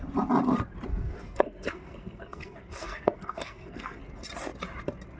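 Bare hand squeezing and mixing raw mutton with chopped onions, tomatoes and spices in an aluminium pot: irregular wet squelches and soft scrapes against the pot.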